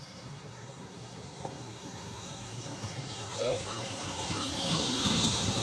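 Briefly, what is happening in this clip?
GWR Class 802 train running into the platform as it arrives, getting steadily louder as it draws alongside.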